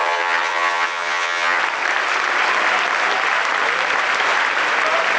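Large audience applauding and cheering, a dense steady clapping with a few shouted whoops near the start and again near the end.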